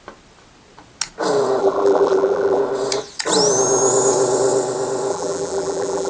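Vacuum pump of a desoldering station running as the desoldering gun sucks molten solder off a chip's pins: a steady motor hum that starts with a click after about a second, stops briefly near the middle, and starts again with a rising whine.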